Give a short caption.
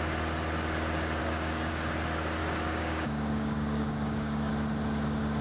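Cessna 172 floatplane's piston engine and propeller droning steadily, heard from inside the cabin.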